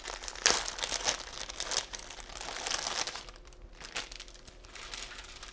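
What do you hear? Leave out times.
Thin clear plastic wrapping crinkling and rustling as it is pulled off a folded felt mat.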